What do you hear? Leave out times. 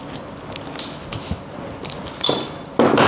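Small clicks and taps of pattern-drafting tools handled on paper while marking measurements.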